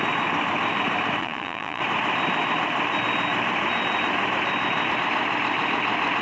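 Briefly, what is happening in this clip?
Outdoor road-traffic noise from a series of spliced clips, changing abruptly at each cut.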